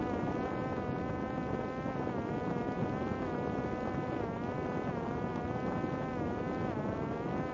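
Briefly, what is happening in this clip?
Parrot Disco fixed-wing drone's electric motor and rear pusher propeller running as a steady, buzzing whine heard from on board, over wind rushing on the microphone.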